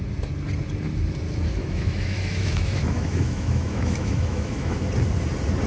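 Steady low rumble of a vehicle driving on a wet road, heard from inside the cabin, with a fainter hiss of tyres on the wet pavement.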